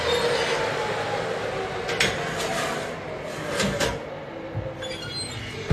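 Oven being loaded: metal scraping and knocks as the rack and baking tin slide in, then a firm thump near the end as the oven door shuts.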